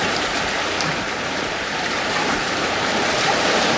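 Steady wash of sea surf on a shore, a soft and even rushing bed of noise.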